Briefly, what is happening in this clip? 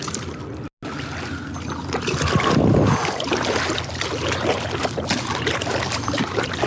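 Water sloshing and trickling around an inflatable boat.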